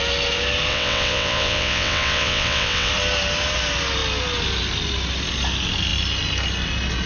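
Hand angle grinder whining unloaded, then falling in pitch and dying away about four to five seconds in as it coasts to a stop, over a steady engine-like drone.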